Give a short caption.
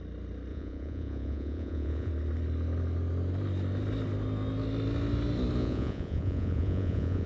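Yamaha Ténéré 250's single-cylinder four-stroke engine pulling up a dirt hill.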